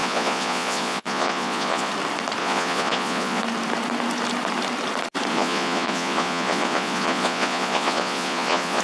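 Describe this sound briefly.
Steady heavy rain falling, with many sharp individual drop hits.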